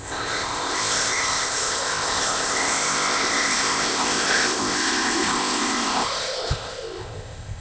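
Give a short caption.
Milwaukee M18 FUEL 14-inch cordless chainsaw with a brushless electric motor.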